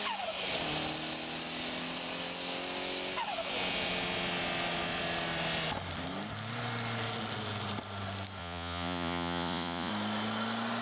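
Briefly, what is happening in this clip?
Locost kit car's turbocharged Nissan CA18DET four-cylinder engine pulling hard, heard from the open cockpit. Its pitch climbs through each gear and drops sharply at each shift or lift, several times over, with steady wind and road noise.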